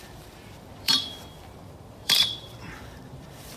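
Sledgehammer striking the top of a steel fence post twice, about a second and a quarter apart: two sharp metallic clanks, each with a brief ring, as the post is hammered in by hand instead of with a post driver.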